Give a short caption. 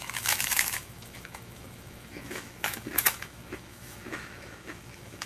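Biting into a crisp spicy tortilla taco shell.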